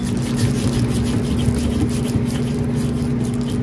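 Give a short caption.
Butter and powdered sugar being creamed by hand in a glass bowl.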